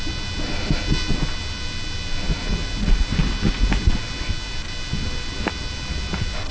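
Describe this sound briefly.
Irregular low thuds and scattered clicks of footsteps and a handheld camera being handled while walking.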